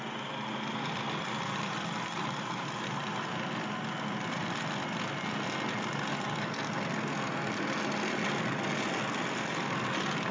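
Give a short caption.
Braun food processor motor running with its plastic dough blade turning through flour and water, kneading roti dough.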